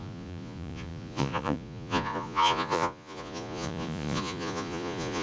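Knocks and metallic clatter from sheet-metal panels on a Toyota forklift being handled, a handful of sharp knocks with the loudest about two and a half seconds in, then a low steady hum.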